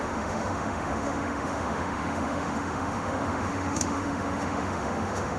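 Steady low background rumble and hum, even in level, with a faint light click about four seconds in.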